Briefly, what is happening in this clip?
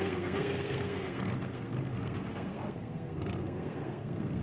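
A procession of motorcycles riding off one after another, their engines revving up and dropping back over and over as each pulls away, over the steady running of many more bikes waiting their turn.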